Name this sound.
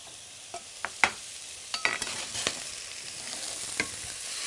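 frying pan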